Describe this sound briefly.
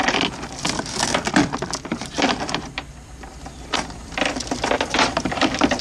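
5/16-inch high-test anchor chain being fed by hand into the anchor locker, its links clinking and rattling in quick, irregular clicks.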